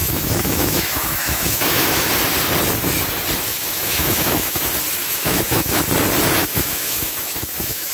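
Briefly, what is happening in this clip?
Compressed-air shoe-cleaning gun blasting air at a sneaker.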